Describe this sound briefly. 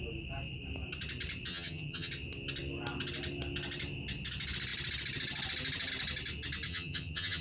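Eurasian tree sparrow chattering in bursts of rapid, buzzy chips.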